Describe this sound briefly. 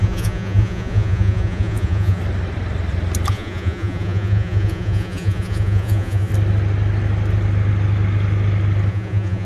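A distant engine drones with a steady low hum.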